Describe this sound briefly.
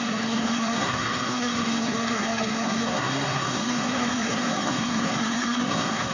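Snowmobile engine heard from on board while riding.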